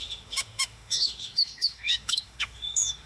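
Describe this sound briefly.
Asian glossy starling (Aplonis panayensis) singing.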